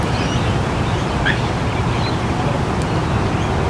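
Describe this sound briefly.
Many birds chirping and twittering all through, over a steady low hum of distant traffic.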